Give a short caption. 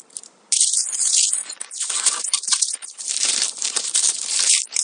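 Paper crafting by hand.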